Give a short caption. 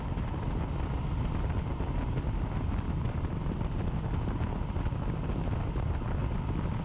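Helicopter in flight, heard from on board: a steady, loud rotor and engine drone, heaviest in the low end, with a faint steady whine above it.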